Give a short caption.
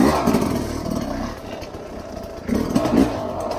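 Dirt bike engine under the rider, revved up and down on the throttle while picking along a rough trail: several sharp rises in revs.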